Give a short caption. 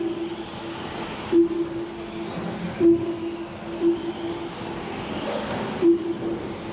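Electric 4WD short course RC trucks racing, their motors whining and rising in pitch as they accelerate. Over them come short, same-pitched beeps at uneven intervals from the track's lap-timing system as trucks cross the line; the beeps are the loudest sounds.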